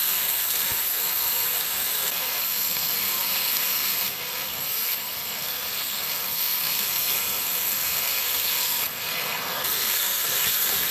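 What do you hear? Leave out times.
Cutting torch hissing steadily as it burns the heads off rusted, seized exhaust manifold bolts, with a few brief dips in the hiss.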